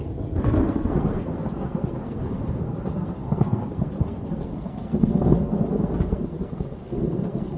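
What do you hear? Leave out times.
Thunderstorm: steady rain with repeated rolls of thunder.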